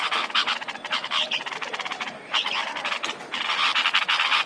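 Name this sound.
nestling birds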